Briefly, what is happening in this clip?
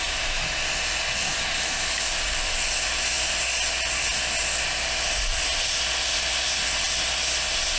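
Steady hiss of moving air from bench repair equipment.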